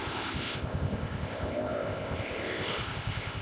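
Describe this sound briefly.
ATV and UTV engines revving as they drive through deep mud puddles, the engine pitch rising and falling, with loud surges of splashing and spraying water.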